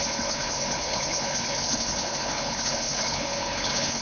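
Compressed air hissing steadily from an air blow gun aimed at fidget spinners to spin them up, over a steady mechanical hum.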